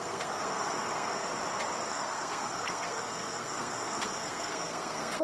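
Crickets chirring steadily as a high-pitched background drone, in two steady high tones. Near the end there is one short squeak that falls in pitch.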